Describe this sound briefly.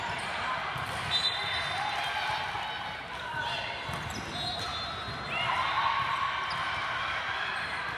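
Volleyball gym noise: many voices of players and spectators calling and cheering over one another, with the thumps of volleyballs being hit and bouncing on the court.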